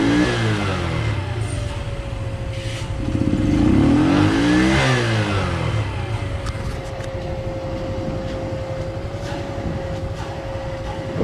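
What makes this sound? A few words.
motorcycle engine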